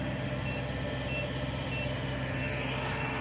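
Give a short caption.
Diesel engine of a heavy farm vehicle running.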